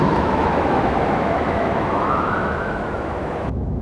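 Siren wailing over a steady rumble of traffic, one slow falling-then-rising sweep in pitch. Near the end the high hiss drops away suddenly, leaving the low traffic rumble.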